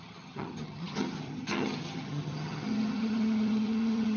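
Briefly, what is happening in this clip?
CAT 3126 diesel of a Peterbilt 320 garbage truck running steadily.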